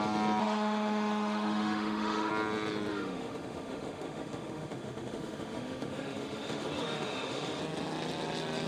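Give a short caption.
Propeller-driven radio-controlled model airplane flying overhead, its engine buzzing with a clear pitch.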